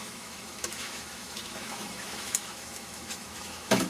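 Tomatoes cooking in a large aluminium stockpot over a propane burner: a steady hiss, with the soft sounds of a wooden paddle stirring through them, a few faint ticks, and one sharp knock near the end.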